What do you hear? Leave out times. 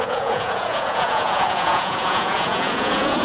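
Saab JAS 39 Gripen fighter's single Volvo RM12 turbofan flying past.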